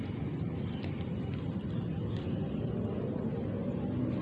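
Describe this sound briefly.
Distant engine noise.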